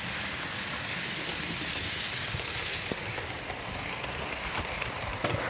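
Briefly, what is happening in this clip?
Heavy rain pouring down, a steady hiss.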